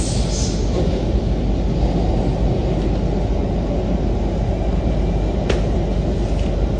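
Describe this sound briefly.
MTR K-Train electric multiple unit heard from inside the passenger car while running alongside an underground station platform: a steady low running rumble of wheels and motors.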